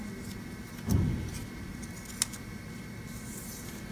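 A dull low thump about half a second in, then a single sharp click, over a faint steady hum.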